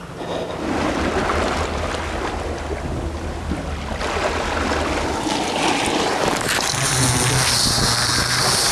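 Seawater washing against shore rocks, mixed with wind, building and loudest near the end, with a low steady hum underneath.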